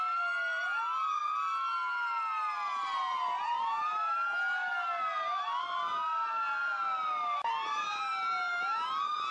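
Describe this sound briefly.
Several fire truck sirens wailing at once.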